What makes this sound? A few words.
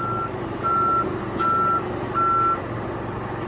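excavator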